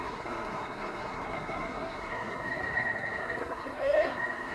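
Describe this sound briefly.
Sur-Ron electric dirt bike's motor whine, falling slowly in pitch as the bike slows, over steady wind and road noise.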